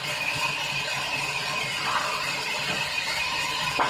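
Sawmill band saw running with no wood in the cut: a steady whir with a high ringing tone, and one sharp knock about four seconds in.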